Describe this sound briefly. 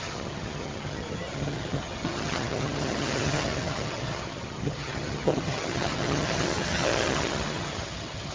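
Sea waves breaking and washing up the beach, swelling and fading in repeated surges.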